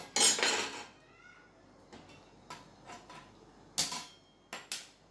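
Steel utensils clattering on a gas stovetop as a small tempering ladle is handled, then a few sharp clicks of a hand-held spark gas lighter lighting the burner to heat the tempering.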